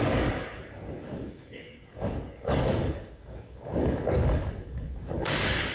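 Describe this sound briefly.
A martial artist performing a Tae Kwon Do–based pattern: about five sharp snaps and thuds from the uniform and bare feet as strikes and stances land, each ringing on in the large hall's echo.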